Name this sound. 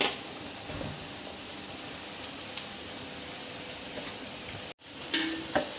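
frying vegetables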